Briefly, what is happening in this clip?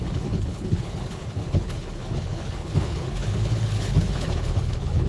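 Low rumble of a car heard from inside its cabin as it creeps along slowly, with rain hitting the windshield.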